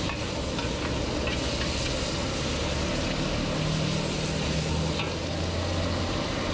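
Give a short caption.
Stir-frying in a carbon-steel wok over a high-output gas burner: food sizzles in the hot pan while the metal ladle scrapes and taps the wok, over the burner's steady low rumble.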